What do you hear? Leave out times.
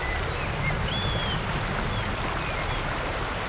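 The river Lech running past and over a shallow rock shelf: a steady rush of flowing water. A few faint, high chirps of small birds come through it now and then.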